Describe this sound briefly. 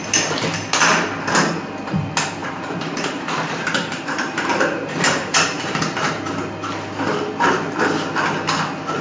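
Chrome bath mixer and its metal wall connectors clicking and scraping together as the mixer is offered up and fitted.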